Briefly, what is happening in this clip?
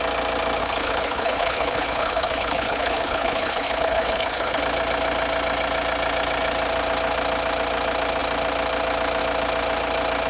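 Audi 80's 1.9 TDI (1Z) four-cylinder turbodiesel idling with its diesel clatter, just after starting.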